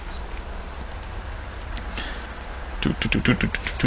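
Computer keyboard typing: a few scattered keystrokes, then a quick run of keys near the end, over a low steady hum.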